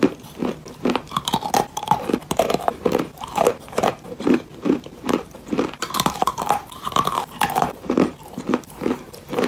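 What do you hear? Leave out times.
Wet Ural clay being bitten and chewed.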